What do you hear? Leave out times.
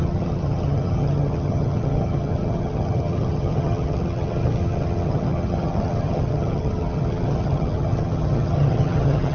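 Honda Click 125 scooter's single-cylinder four-stroke engine running under way.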